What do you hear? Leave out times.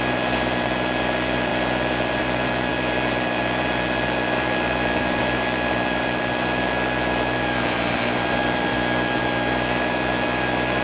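Kubota BX sub-compact tractor's small three-cylinder diesel engine running steadily while the backhoe digs.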